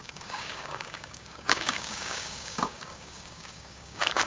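Stuffed cabbage bundles being set into a large wok of hot water, making splashes and sloshing. There is a sharp splash with a brief hiss about one and a half seconds in, and a cluster of splashes near the end.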